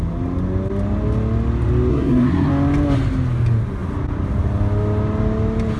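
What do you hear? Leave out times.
BMW N54 twin-turbocharged inline-six, heard from inside the cabin, accelerating hard on stock boost of about 10.5 psi.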